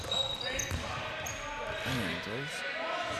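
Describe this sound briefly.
Basketball bounced and dribbled on a hardwood court during play in a large gym, the bounces coming as scattered knocks among players' faint voices.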